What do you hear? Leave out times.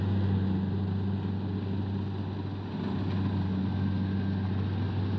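Kubota DC-70 tracked combine harvester running steadily as it cuts rice in a boggy paddy.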